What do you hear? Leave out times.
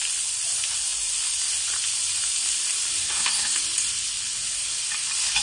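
Black pork slices sizzling on a hot grill pan: a steady high hiss of frying fat, with a few faint clicks.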